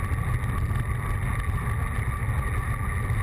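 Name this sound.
wind noise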